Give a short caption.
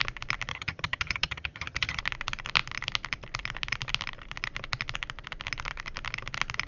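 Fast, continuous typing on a Zoom65 EE V2 65% mechanical keyboard: a dense clatter of keystrokes without a pause.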